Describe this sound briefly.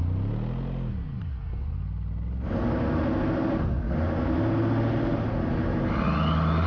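Several 4x4 engines running at high revs under heavy load, straining against each other in a tug of war, the pitch rising and falling.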